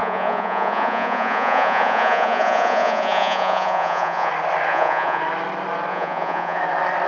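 Several mini stock race cars running at racing speed on an oval, their engine notes overlapping, with one engine note falling in pitch about two and a half seconds in as a car goes by.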